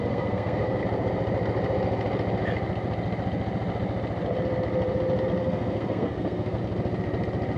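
Off-road vehicle's engine idling steadily during a recovery in the mud.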